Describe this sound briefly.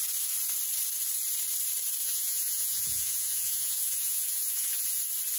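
Pork and mixed vegetables sizzling steadily in hot oil in a nonstick wok on high heat.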